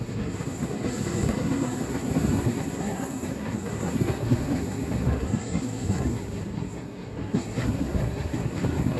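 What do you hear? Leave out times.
Passenger train coaches running round a curve, heard from an open coach doorway: a steady loud rumble and clatter of wheels on the rails, with a faint high squeal of the wheels on the curve.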